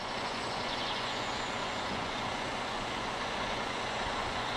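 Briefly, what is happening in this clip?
Heavy-haulage lorry's diesel engine running steadily.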